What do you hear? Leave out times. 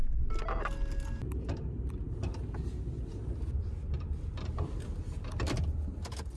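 Handling sounds around a pickup truck.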